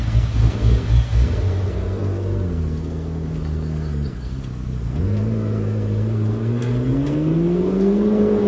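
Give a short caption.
McLaren 12C's twin-turbo V8 through its sport exhaust.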